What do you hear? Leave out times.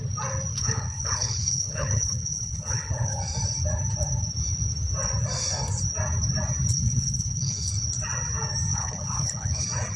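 Deep, unsteady low rumble of the Artemis I Space Launch System rocket climbing on its solid rocket boosters and core-stage engines, heard from many kilometres away.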